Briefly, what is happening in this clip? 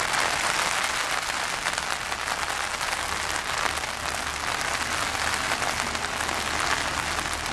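Steady rain falling on shallow water and wet mud.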